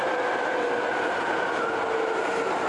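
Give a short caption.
Running sound of a Hankyu 5300 series electric train in a subway tunnel, heard from on board: steady wheel and rail rumble with a motor whine.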